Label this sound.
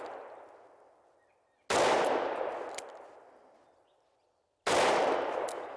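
revolver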